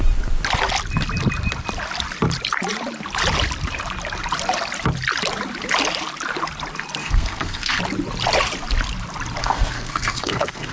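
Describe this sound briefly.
Canoe paddle strokes: irregular splashes as the blades dip into the river water, with water trickling and dripping off the paddle between strokes.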